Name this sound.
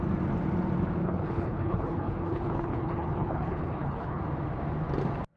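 engine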